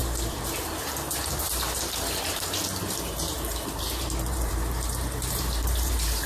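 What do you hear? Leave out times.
Water spraying and splashing onto a car's body as it is washed, a steady hiss.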